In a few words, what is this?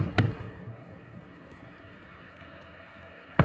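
fireworks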